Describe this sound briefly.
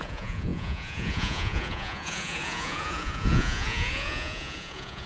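Electric RC monster truck driving on concrete: its motor whine rises and falls in pitch as it speeds up and slows, over tyre rumble.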